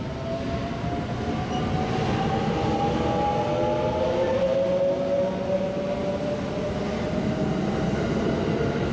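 JR West 681 series electric limited express accelerating away from a station on AC power. Its traction motor whine climbs steadily in pitch, several tones rising together, over the train's running noise.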